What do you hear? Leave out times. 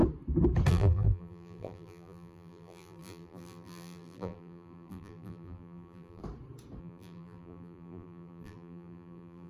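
Camera being handled and moved: fabric rubbing over the microphone and heavy handling bumps.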